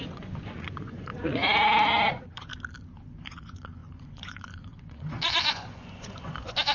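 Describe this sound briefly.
Goats bleating.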